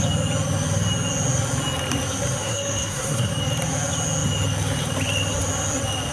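Asian honeybees (Apis cerana) buzzing in a low, steady hum around a colony being moved from its cardboard box. Insects in the grass call behind them in high, thin trills that repeat with short breaks.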